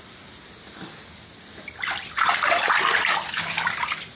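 Bathwater sloshing and splashing as a hand sweeps through a full bathtub, for about two seconds from just before the middle of the stretch.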